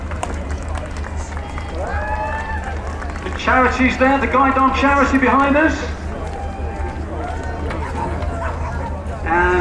The finishing line at the first Brighton Marathon. A slightly irritating event commentator!
18 April 2010, 12:30